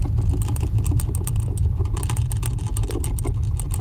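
Hamster drinking from a gravity-fed water bottle, licking at the metal sipper tube in rapid, irregular clicks, several a second.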